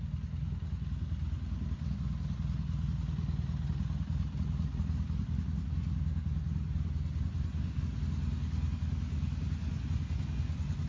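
A vehicle engine idling steadily, a deep, even low rumble with no revving.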